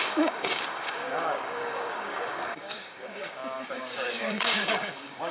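A sword blade striking and cutting a plastic drinks bottle on a post: a sharp crack right at the start, with a second, smaller knock under a second later. Another sharp crack comes about four and a half seconds in.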